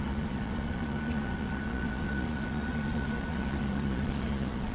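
Steady electrical hum with a thin, constant high whine from a powered-up but idle Snapmaker 2.0 CNC machine.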